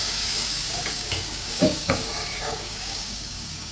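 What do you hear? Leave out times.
Onion and spice masala sizzling in a karai just after a splash of water, the sizzle gradually dying down.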